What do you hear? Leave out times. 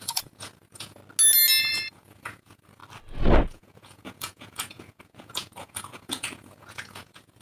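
Close-up eating sounds of people eating rice and egg curry by hand: wet smacking, chewing and squishing, short and irregular.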